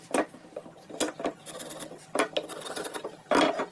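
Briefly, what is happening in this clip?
Pine battens and small wooden pieces knocked and clattered together on a wooden workbench, many sharp knocks after a quiet start of faint scratching.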